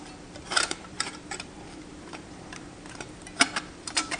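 Stainless steel panels of a Bushbox folding wood stove clinking and clicking as a piece is slotted into the side slits and locked into place. There are a few light metal taps about a second in and a quicker cluster near the end.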